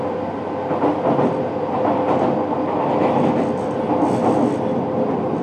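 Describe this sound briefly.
Fukuoka City Subway 1000N-series car running, heard from inside the car: steady wheel-on-rail rumble with occasional rail-joint clicks.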